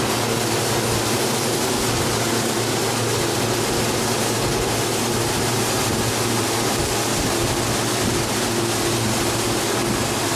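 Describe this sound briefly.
Christ Varius automatic car wash running its high-pressure program: a steady hiss of water spray over the machine's steady motor hum.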